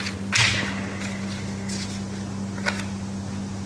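A sharp paper snap as a sheet is flipped over on a desk, about half a second in, with a smaller click near three seconds. A steady low hum runs underneath.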